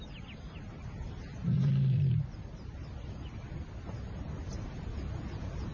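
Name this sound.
lion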